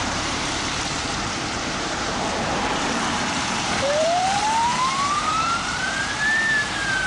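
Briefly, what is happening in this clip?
Siren on a Volvo hydraulic platform fire appliance.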